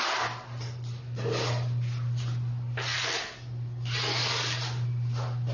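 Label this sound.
trowel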